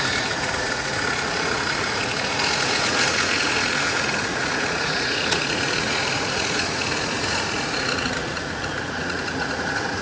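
Model train running along the layout's track: a steady mechanical rumble and rattle from the locomotive and cars rolling, fading slightly near the end as the train moves off.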